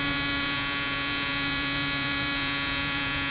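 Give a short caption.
Brushless electric motor and propeller of a Bixler 2 RC plane in flight, heard through an onboard key-fob camera's microphone: a loud, steady buzzing whine.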